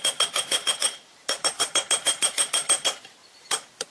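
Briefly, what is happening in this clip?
Blacksmith's hand hammer striking red-hot steel on an anvil in several fast runs of blows with short pauses between, each blow ringing brightly.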